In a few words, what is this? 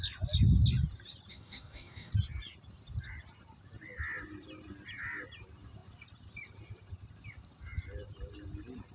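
birds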